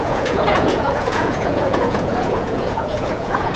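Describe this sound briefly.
Restaurant din with many short clinks of spoons and dishes.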